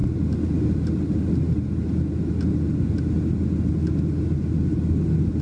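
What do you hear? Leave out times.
Boeing 737-800 cabin noise in the climb after takeoff: the CFM56-7B engines and airflow make a steady low rumble, heard from a window seat over the wing, with a faint steady whine above it.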